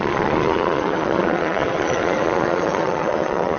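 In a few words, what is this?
aircraft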